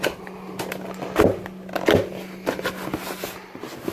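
Cardboard box being handled and opened: rustling and scraping of the flaps, with two louder knocks about a second and a half and two seconds in. A faint steady hum runs underneath until near the end.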